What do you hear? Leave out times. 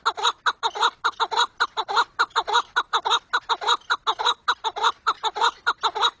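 Chukar partridges calling: a fast, steady run of repeated clucking notes.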